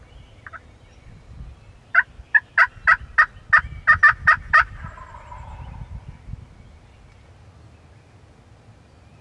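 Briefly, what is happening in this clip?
Turkey yelping.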